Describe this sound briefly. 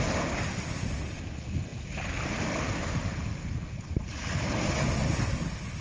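Small waves breaking and washing over a pebble beach.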